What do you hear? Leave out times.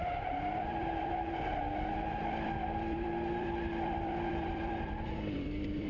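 BMW M3 engine held at high, fairly steady revs, heard from inside the cabin, with the tyres squealing through two long drifts.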